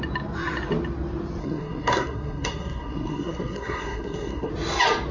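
Steel serving spoon scraping and scooping cooked biryani rice against the inside of an aluminium pressure cooker, in a series of short rasping strokes, the loudest just before the end. A steady low hum runs underneath.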